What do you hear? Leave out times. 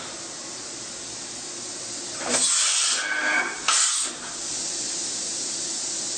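Steady hiss and hum of running shop machinery, broken by three short, louder hissing bursts.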